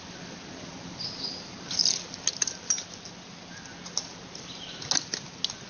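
Eastern gray squirrel rummaging in and cracking bird seed: a scatter of sharp clicks and crunches, a cluster about two seconds in and the loudest pair a little after five seconds.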